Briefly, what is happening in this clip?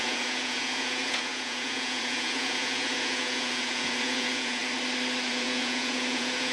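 Countertop jug blender running steadily at speed, blending soaked almonds and water into almond milk.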